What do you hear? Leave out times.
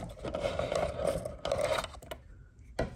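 Close-up handling noise: irregular clicks, knocks and scrapes of objects being moved and handled.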